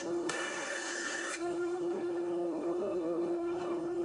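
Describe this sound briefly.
Band saw running with a steady hum.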